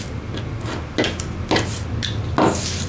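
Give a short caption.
Several sharp, separate clicks at uneven intervals as a piece is trimmed flush with a cutting blade at the worktable.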